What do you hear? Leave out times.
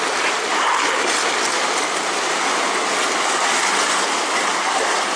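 Creek water rushing and splashing around a Land Rover Discovery 2 as it crawls through a rocky creek crossing, with its V8 engine running under the water noise.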